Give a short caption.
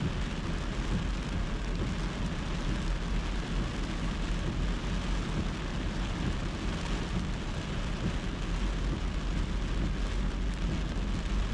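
Heavy thunderstorm rain hitting a moving car, a steady hiss of rain and wet-road tyre spray over a low road rumble.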